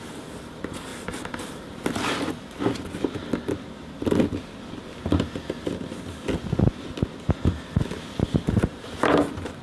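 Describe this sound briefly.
Bone folder rubbing and pressing thick vegetable-tanned leather into a contact-cemented seam: a stream of small scrapes and ticks.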